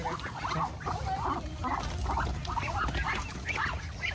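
A group of Muscovy ducks calling, many short calls coming irregularly and overlapping.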